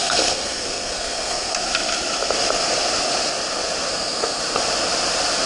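White water pouring over a river weir: a steady rushing noise, with a few short sharp knocks, the loudest about two seconds in and another near five seconds.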